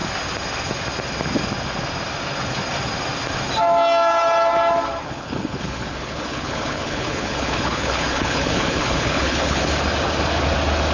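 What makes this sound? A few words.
locomotive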